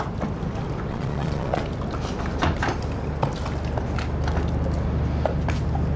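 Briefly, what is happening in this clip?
Steady low hum of the steel motor yacht's machinery running below deck, with a few faint light knocks and clicks scattered through it.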